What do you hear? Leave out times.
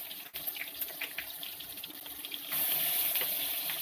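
Yellowfin tuna steak frying in hot oil in a nonstick wok, sizzling with sharp crackles and spits of oil.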